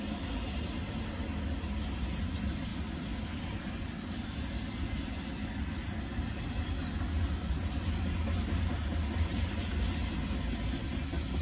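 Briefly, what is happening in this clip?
Norfolk Southern double-stack intermodal train rolling past.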